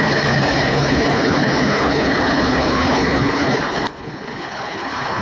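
Steady road-traffic noise with the hum of a running vehicle engine. It cuts off suddenly about three and a half seconds in, leaving a quieter hiss that slowly grows louder.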